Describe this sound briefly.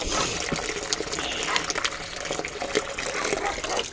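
Water running and trickling steadily, with the light knocks of plastic water jugs being handled and set down.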